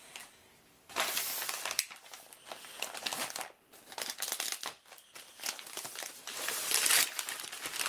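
White plastic poly shipping mailer crinkling and rustling as it is handled and pulled open, in uneven bursts starting about half a second in.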